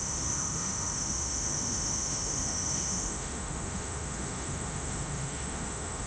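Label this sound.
cicada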